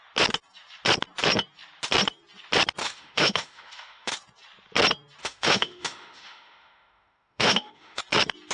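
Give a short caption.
Rapid rifle fire.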